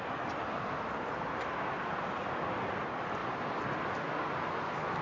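A steady, even rushing noise with no separate events.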